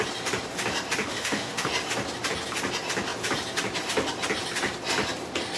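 Bare feet landing on rubber gym mats during fast high knees, about three to four footfalls a second, slowing near the end into hard breathing.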